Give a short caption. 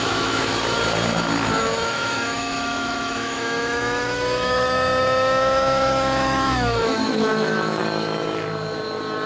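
Nitro glow engine and rotor of a 700-size RC helicopter (MSH Protos 700 Nitro) running in flight, its pitch rising and falling as it flies aerobatics.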